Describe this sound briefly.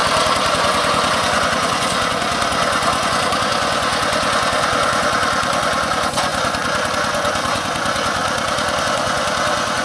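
Single-cylinder diesel engine of a two-wheel hand tractor running steadily under load, pulling a cage-wheel harrow through a paddy field, with a fast, even chugging.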